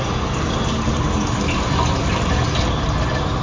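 Tap water running steadily from a sink faucet into a small stainless steel tank, filling an ultrasonic (sonication) cleaning bath with water.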